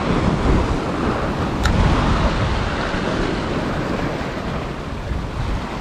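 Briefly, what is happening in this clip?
Ocean surf washing in foaming sheets over a rocky shoreline ledge, with wind buffeting the microphone.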